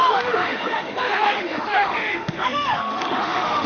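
Several people's voices calling out and chattering across a football pitch during play, with a sharp knock right at the start.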